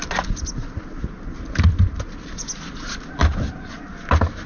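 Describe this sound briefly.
Irregular knocks and clicks.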